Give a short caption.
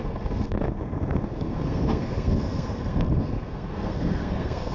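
Wind rushing over a body-worn action camera's microphone, together with a snowboard scraping and chattering over hard, chunky snow at speed.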